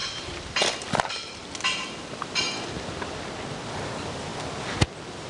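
Footsteps crunching on a rough gravel road at a walking pace for the first few seconds, then a steady hiss of wind on the microphone. A single sharp click about five seconds in.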